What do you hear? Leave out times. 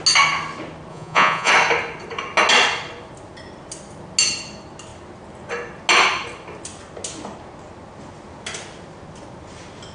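Metal forks and ceramic plates clinking and knocking: food being served from a steamer onto plates, with plates set down on a stone counter.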